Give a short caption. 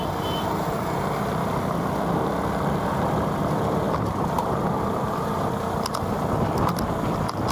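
Steady rumble and hiss of riding along a city street among motorcycles and scooters: engine and road noise.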